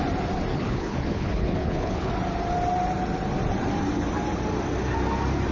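Go-kart engine running under a steady rush of noise, its faint engine note wavering in pitch.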